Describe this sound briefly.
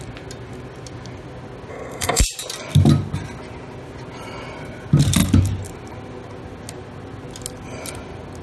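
Hand wire stripper snapping shut on blower motor leads as it strips the insulation: a series of sharp clicks, several in close pairs.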